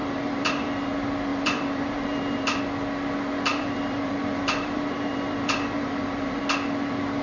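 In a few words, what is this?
laser machine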